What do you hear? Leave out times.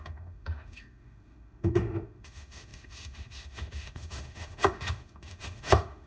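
Chef's knife dicing an onion on a wooden cutting board.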